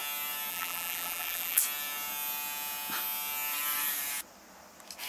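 Braun electric shaver running steadily against stubble on the jaw and neck, a constant motor buzz with a couple of brief clicks. About four and a half seconds in the buzz drops away for under a second, then comes back.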